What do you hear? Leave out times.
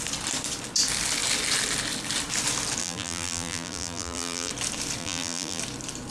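Gloved hands peeling raw soy-sauce-marinated shrimp: wet crackling of shell and plastic gloves as the shrimp is pulled apart.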